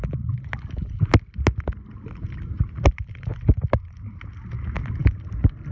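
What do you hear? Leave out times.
Water sloshing at the surface.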